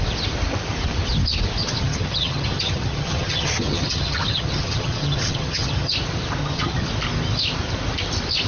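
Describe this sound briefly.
Birds chirping in short, scattered high calls over a low, steady rumble.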